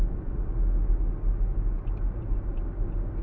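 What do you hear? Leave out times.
Steady cabin noise of a car driving at expressway speed.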